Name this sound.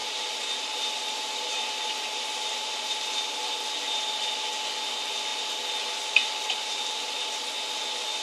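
background noise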